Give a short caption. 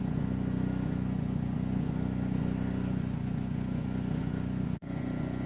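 Engine of a large water pump running steadily at constant speed, a low even drone, with three brief sudden dropouts.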